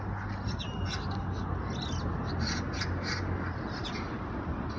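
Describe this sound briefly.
Magpie calling: a run of short calls at uneven intervals, over a steady low hum.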